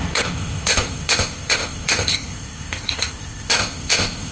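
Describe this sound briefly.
Hammer striking a punch held against a truck's wheel hub.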